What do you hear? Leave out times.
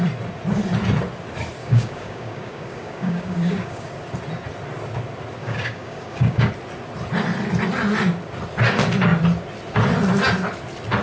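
Dogs barking on and off in short bursts.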